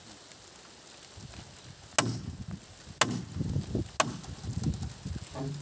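Three sharp chopping blows about a second apart as a machete strikes the wooden poles of a pole-framed hut being taken apart, with low knocking and scraping of the loosened timber between the blows.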